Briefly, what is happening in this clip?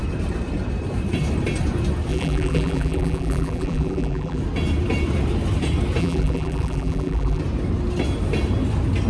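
Freight train rolling past: a steady rumble of wheels on rail with faint high squealing tones over it.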